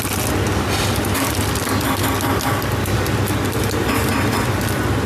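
A cotton pad wet with liquid green honing compound wiped back and forth over the smooth side of a leather strop: a run of soft, irregular ticks and scuffs over a steady low hum.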